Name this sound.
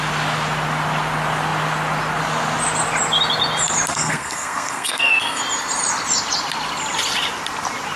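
bird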